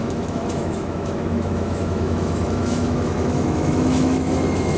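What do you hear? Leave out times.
Cabin sound of the GAL E266 bus under way: its engine and cooling fan running with a steady hum that shifts a little in pitch, a thin whine that comes and goes, and a few sharp clicks.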